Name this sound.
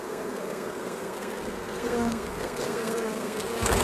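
honeybee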